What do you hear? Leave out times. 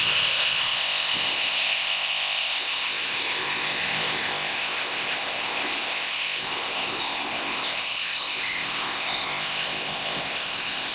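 Angle grinder with a cut-off disc cutting through sheet-metal ductwork: a loud, harsh grinding screech whose pitch wavers as the disc bites.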